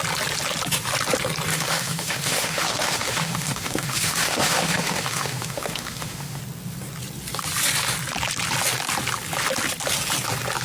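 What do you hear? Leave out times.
Blocks of dry red dirt being crumbled and smashed by hand into a basin of soapy water: gritty crunching and crumbling, with dirt pouring and splashing into the water and sloshing as the wet lumps are dipped and squeezed.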